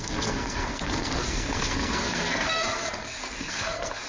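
Mountain bike ridden fast down a dirt trail: tyre noise with a steady clatter of knocks and rattles from the bike. A brief high whine sounds near the three-second mark.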